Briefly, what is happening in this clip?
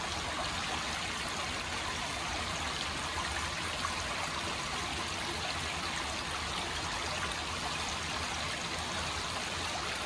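Shallow creek rippling steadily over flat rock ledges.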